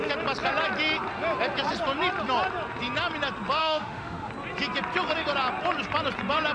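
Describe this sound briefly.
Several men shouting and calling to one another across a football pitch, their voices overlapping, with no crowd noise behind them.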